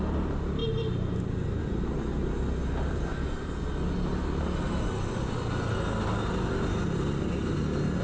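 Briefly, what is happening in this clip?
Motorcycle engine running steadily while riding along a city street, heard from the rider's seat, with road and traffic noise around it.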